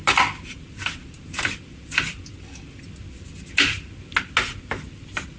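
Kitchen knife cutting a tomato on a plastic cutting board: about ten irregular knocks of the blade hitting the board, the loudest a little before three and a half seconds in.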